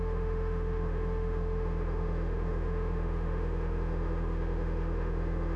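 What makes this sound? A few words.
car engine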